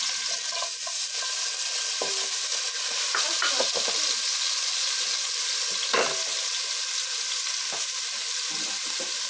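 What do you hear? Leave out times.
Seasoning for rice frying in hot oil in an aluminium pot over a wood fire: a steady sizzle.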